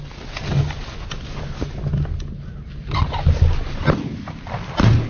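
A pheasant flushing, then three sharp shotgun shots less than a second apart in the last two seconds, the first the loudest.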